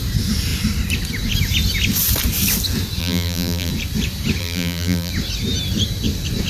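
Small birds chirping, many short calls one after another, over a steady low rumble, with a single sharp click about two and a half seconds in.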